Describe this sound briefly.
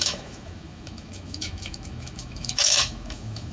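Small screws and plastic parts being handled as a Snoo motor housing is unscrewed: faint clicks and scrapes, and about five sharp metallic clinks of small screws dropping onto the hard plastic base.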